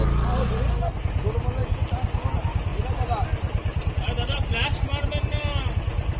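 Motorcycle engine running close by. About a second in, its steady low rumble gives way to an even idle beat of roughly ten pulses a second, with people's voices over it.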